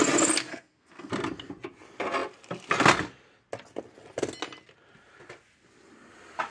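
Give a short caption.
Power drill running steadily.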